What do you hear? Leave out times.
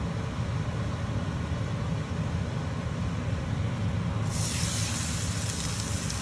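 Rib-eye steak sizzling as it sears in hot oil in a frying pan.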